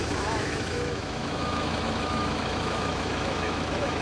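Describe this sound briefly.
Volvo BL70B backhoe loader working its digging arm, its engine running steadily with a loud steady whine.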